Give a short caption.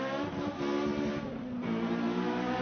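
Rally car engines at full throttle as the cars pass, revving up and dropping sharply again and again as they shift gears, in short stretches that switch abruptly several times.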